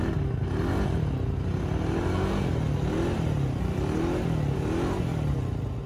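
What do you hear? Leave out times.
A vehicle motor revving up and down over and over.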